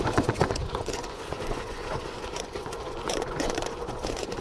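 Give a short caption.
Bicycle rolling over a rough gravel track.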